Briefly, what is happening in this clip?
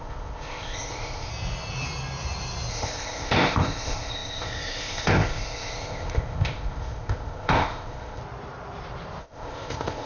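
Plastic retaining tabs of a Subaru WRX bumper's fog-light bezel snapping loose as the bezel is worked out of the bumper by hand.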